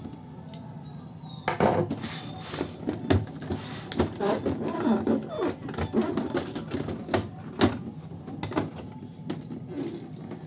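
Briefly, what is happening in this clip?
Hard plastic clicks, knocks and scrapes of an Epson L360 inkjet printer's scanner unit and housing being unlatched and lifted off by hand. The sharp clicks are scattered throughout.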